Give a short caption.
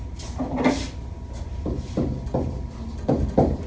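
A dry-erase marker writing on a whiteboard.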